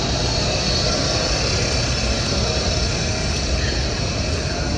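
Steady ambient noise of a busy airport terminal concourse: a low, even rumble under a continuous hiss, with no single sound standing out.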